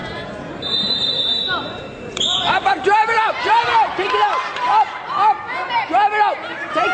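A referee's whistle sounds from about half a second in and ends in a sharp, louder blast midway, restarting the wrestling bout. A high voice then shouts short calls over and over, two or three a second.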